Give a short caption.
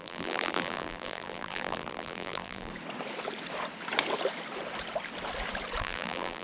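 Small waves washing against a gravel shore in uneven swells, with wind.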